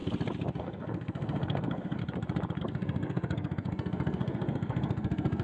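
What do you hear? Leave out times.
Small wooden boat's engine running steadily at cruising speed, with a fast even putter, over the rush of water along the hull.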